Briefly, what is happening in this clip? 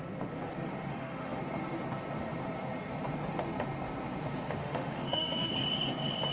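Rhaetian Railway ABe 8/12 Allegra electric train running along curving mountain track. Its wheels rumble and click over the rails, swelling as it passes.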